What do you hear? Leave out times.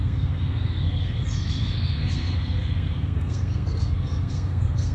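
Small birds chirping.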